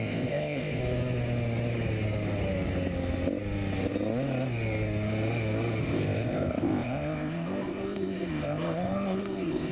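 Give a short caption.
Dirt bike engine heard from an onboard camera, its pitch climbing and dropping again and again as the rider works the throttle and shifts gears.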